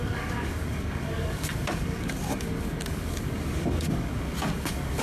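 Flatbed scanner carriage of an HP Color LaserJet Pro M479 running during a scan, a steady low motor hum. A few sharp clicks and knocks, two close together about one and a half seconds in and several more in the second half.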